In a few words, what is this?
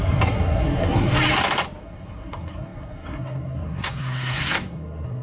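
power tool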